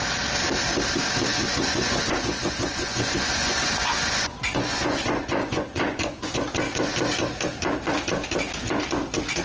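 Kitchen knife slicing shallots on a plastic cutting board: a quick, steady run of knife strokes, about four a second. A steady hiss in the background cuts out about halfway through.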